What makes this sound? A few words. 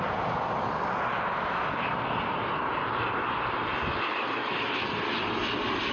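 airplane engine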